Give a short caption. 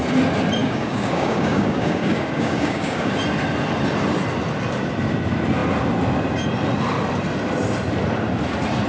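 Double-stack intermodal container well cars rolling past, steel wheels clicking over the rail joints in a steady, continuous run.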